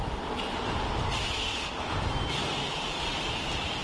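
Steady rushing hiss of high-pressure water spray at a self-serve car wash, with the hiss strengthening about one and a half seconds in and again halfway through.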